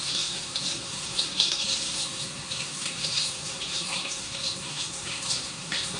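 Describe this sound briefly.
Low sizzle of a tempering of mustard seeds and green chillies frying in hot oil in a pan.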